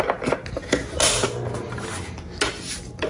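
Plastic battery-compartment cover on the back of a Xiaomi Mi Body Composition Scale 2 being fitted and snapped shut, with one sharp click about half a second in among a few lighter clicks. A couple of light knocks follow as the scale is handled and turned over.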